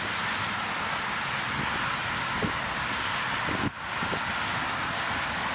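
Steady road traffic noise from passing cars, with a brief drop in level about four seconds in.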